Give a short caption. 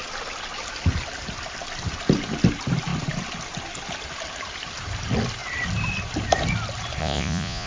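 Gel water beads being scooped and stirred in a plastic bin with hands and a toy net: an irregular pattering and clicking as the beads slide and spill, like a trickle of pouring water, with occasional knocks against the bin.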